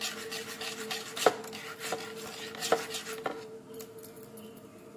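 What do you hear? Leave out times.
Metal wire whisk beating a thick dulce de leche mixture in a metal pot: a fast, even swishing and scraping of the wires against the pot.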